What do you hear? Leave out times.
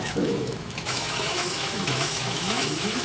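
House ambience with a steady hiss of running water, likely from a tap, and a few light clicks and knocks.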